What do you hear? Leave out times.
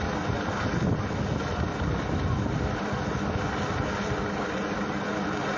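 Military helicopter hovering, its rotor and engine making a steady drone with a low hum, mixed with wind buffeting the microphone.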